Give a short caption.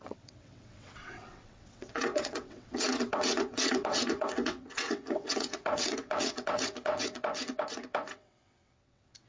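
Scattered clicks and knocks of a plastic tool case and a tool being handled.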